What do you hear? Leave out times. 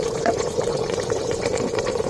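Chicken curry boiling in a clay pot, a steady bubbling with scattered small clicks, as broth is ladled out and poured into a plastic bowl.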